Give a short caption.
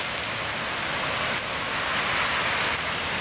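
Vehicles driving through a flooded street, their tyres throwing up spray of standing water in a steady rushing noise that swells as each one passes.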